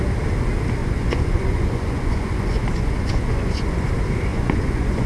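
Tennis balls struck with rackets: a few faint sharp knocks about two seconds apart, the last and loudest near the end, over a steady low rumble.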